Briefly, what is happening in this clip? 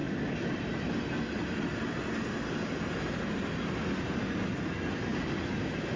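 Long mixed freight train of tank cars, covered hoppers and gondolas rolling steadily past, its steel wheels running on the rails.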